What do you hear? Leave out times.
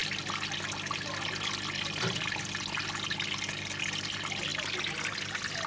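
Small terrarium waterfall trickling steadily over rocks into a pebble pool, with a steady low hum underneath.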